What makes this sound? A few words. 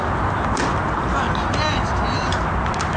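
shouting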